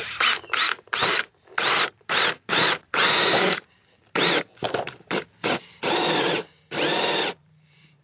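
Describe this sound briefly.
Power drill spinning a 3/4-inch hole saw through vinyl siding, run in many bursts of the trigger.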